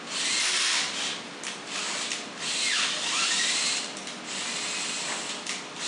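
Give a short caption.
Cordless drill driving a tap into a metal ceiling mounting plate, cutting threads for the screws. It runs in short stop-start bursts.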